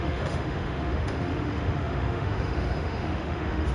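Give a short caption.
Steady low background rumble with a few faint light clicks.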